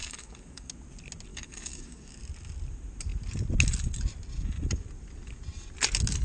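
Fishing pliers clicking and scraping against a crankbait's metal treble hooks while a hooked white bass is unhooked by hand, scattered sharp clicks over a low rumble, with a couple of louder rustling bursts about three and a half seconds in and near the end.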